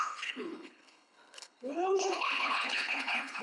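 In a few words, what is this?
laughter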